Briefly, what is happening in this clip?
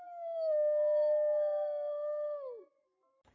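A chorus of wolves howling: two long low howls, each sliding slowly down in pitch, with higher howls overlapping above them.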